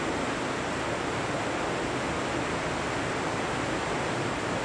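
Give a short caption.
Loud, steady rushing noise like static hiss, spread evenly from low to high pitches.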